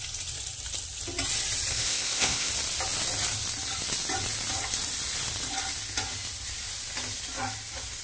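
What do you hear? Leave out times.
Soya chunks hissing and bubbling in a kadai of hot water on a gas stove.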